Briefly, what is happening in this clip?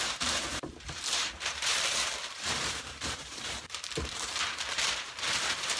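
Sheets of packing paper being scrunched up and stuffed into a cardboard box as void fill, a continuous crackling rustle.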